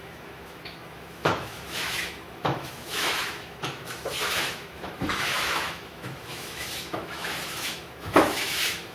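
A mop swishing back and forth across a hard floor in repeated strokes, with a few sharp knocks, the loudest near the end.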